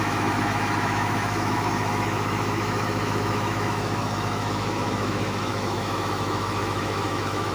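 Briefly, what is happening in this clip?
Fiat 640 tractor's diesel engine running steadily at about 1600 rpm under load, driving a Shahbaz thresher through its PTO shaft.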